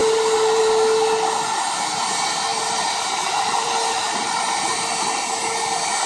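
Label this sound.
router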